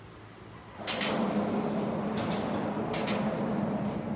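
Motorboat under way: the engine's steady hum grows much louder about a second in and holds, with several sharp knocks over it.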